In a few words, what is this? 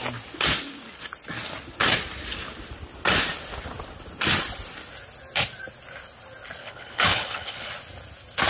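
machete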